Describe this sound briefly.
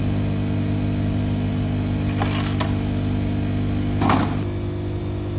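Metal clicks and a louder clank as honing stones and holders are handled and set into the honing head of a vertical honing machine, over a steady hum.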